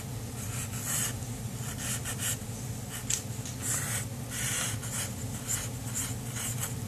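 Wooden pencil scratching on paper in a string of short, irregular sketching strokes, over a steady low hum.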